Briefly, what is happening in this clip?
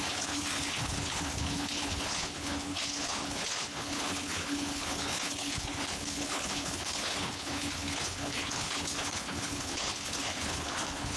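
Pole-and-line tuna fishing: a steady hum from the boat and rushing water spray along the hull, with frequent sharp slaps and knocks as fish are swung aboard and land on the deck.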